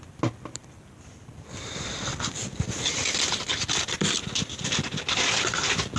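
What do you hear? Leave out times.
Crinkly green packaging wrap handled and crumpled by hand.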